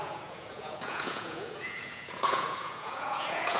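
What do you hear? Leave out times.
Pickleball paddles hitting a hard plastic ball in a rally, with the ball bouncing on the court.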